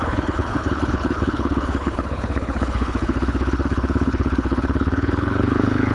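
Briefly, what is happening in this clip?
CCM 604e supermoto's single-cylinder four-stroke engine running under way, its revs rising and dropping a few times as the rider changes speed and gear.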